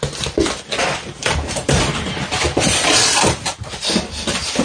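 A cardboard mailer box and its packaging being handled on a tabletop: a run of knocks, scuffs and paper rustles, with a longer scraping rustle around the middle.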